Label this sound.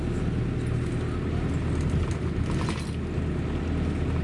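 ambient noise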